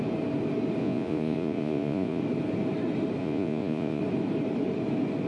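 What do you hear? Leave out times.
Airliner cabin noise in cruise, heard inside the cabin: a loud, steady drone of engines and rushing air with a steady whine over it.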